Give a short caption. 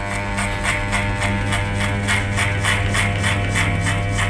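Wahl electric hair clipper fitted with a guard comb, running with a steady hum and buzz. It is cutting short hair on the side of the head.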